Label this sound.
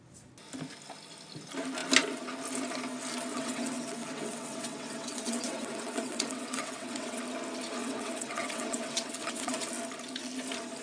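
water tap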